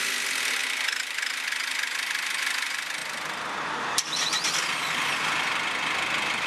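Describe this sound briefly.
2014 GAZelle Next's four-cylinder diesel engine idling steadily.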